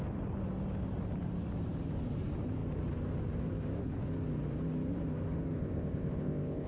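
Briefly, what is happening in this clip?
IMCA Modified race car's V8 engine heard from inside the car at racing speed.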